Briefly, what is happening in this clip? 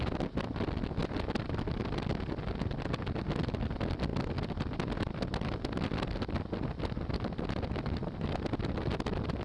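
Motorcycle cruising steadily at about 87 km/h: a loud, unbroken rush of wind on the microphone mixed with engine and road noise.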